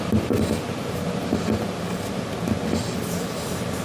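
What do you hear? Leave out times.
Hard plastic LEGO Technic parts clicking as an axle and pins are pushed into a bent liftarm and connectors.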